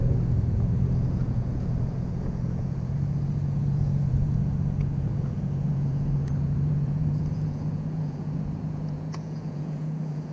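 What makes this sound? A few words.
motor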